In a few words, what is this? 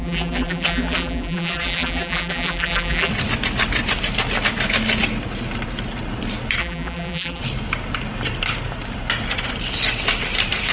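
frying pan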